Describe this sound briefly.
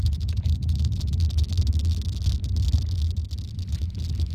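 Heavy wind buffeting on the microphone and rattling trail rumble from a Cannondale Scalpel 29 alloy mountain bike descending a rough dirt trail at speed.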